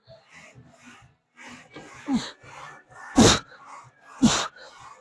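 A man's short, forceful grunting exhales while pushing a leg press: three in the second half, about a second apart, each dropping in pitch.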